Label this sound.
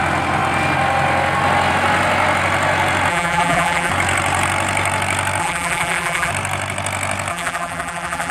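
tractor engine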